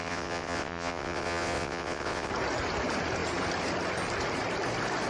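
River water rushing and babbling steadily over a shallow rocky shoal, heard close from just above the water's surface.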